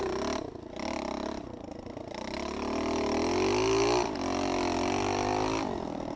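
Pit bike engine revving up and down under changing throttle while riding. It climbs to its highest and loudest about three and a half seconds in, drops back suddenly, then runs lower and steadier near the end.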